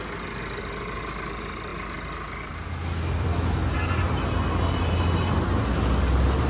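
ATS 290 Special tractor's diesel engine running steadily, a low rumble that becomes louder and heavier from about two and a half seconds in.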